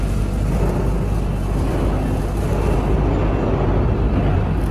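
Steady mechanical din of factory machinery running, an even noisy rumble with a constant low hum underneath.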